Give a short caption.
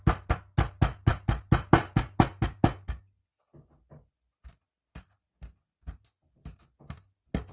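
A steel hatchet blade chopping through kinetic sand onto a hard tabletop.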